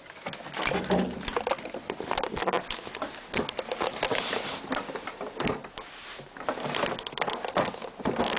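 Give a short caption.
Handling noise close to the microphone.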